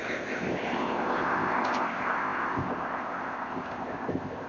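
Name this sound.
road traffic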